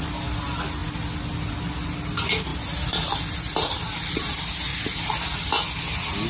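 Metal ladle scraping and knocking against a steel wok as freshly fried pad thai is pushed out into a container, over steady sizzling and a low kitchen roar. A few sharper clanks stand out, the loudest about three and a half and five and a half seconds in.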